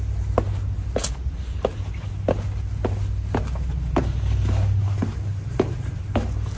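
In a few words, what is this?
footsteps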